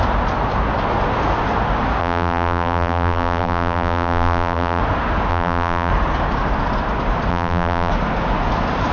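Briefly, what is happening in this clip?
Steady city street noise, mostly passing road traffic.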